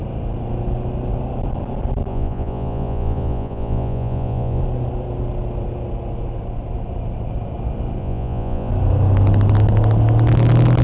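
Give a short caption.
650R motorcycle's twin-cylinder engine running through a homemade exhaust, built from a gutted stock muffler casing, while riding.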